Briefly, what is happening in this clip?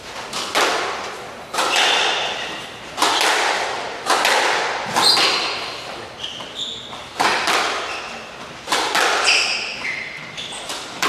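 A squash rally: the ball is struck by rackets and cracks off the court walls.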